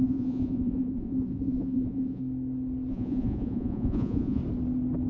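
Outboard motor of a small aluminum boat running steadily under way, its pitch sagging slightly a little past three seconds in and picking back up about a second later. Wind rushes over the microphone.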